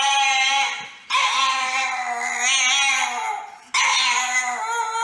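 French bulldog howling and whining in three long, wavering calls, a vocal protest at being refused more food.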